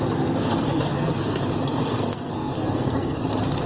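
Heavy truck's diesel engine running under way, heard from inside the cab as it drives on a rough dirt road. There is a brief dip in level a little past two seconds in.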